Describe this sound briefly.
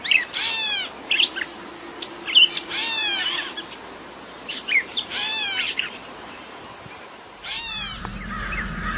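Gray catbird singing: a run of short, varied, squeaky phrases separated by brief pauses.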